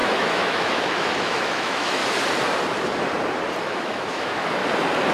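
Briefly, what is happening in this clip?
Ocean surf breaking on a sandy beach.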